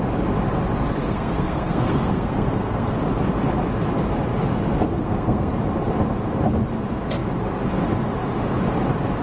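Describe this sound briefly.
Steady road and tyre noise of a car driving at highway speed, an even rumble with no change in pace.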